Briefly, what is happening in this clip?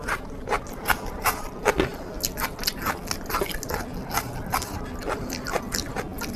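A person eating a rice-and-curry meal close to the microphone: steady chewing with many irregular sharp wet smacks and crunches.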